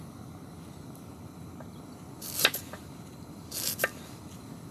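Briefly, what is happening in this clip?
Knife slicing a cucumber on a wooden cutting board: sharp knocks of the blade reaching the board, irregularly spaced, some in quick groups of two or three, over a steady low background noise.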